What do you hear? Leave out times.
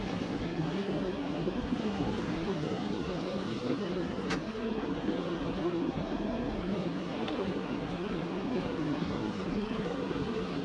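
Steady wash of ocean surf on the beach, with wind buffeting the microphone.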